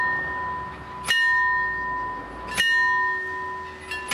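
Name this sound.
level crossing bell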